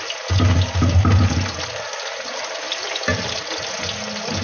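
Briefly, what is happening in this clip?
Pieces of fish sizzling in hot oil in a steel kadhai as more are dropped in, the hiss growing louder, with a few sharp clinks of metal.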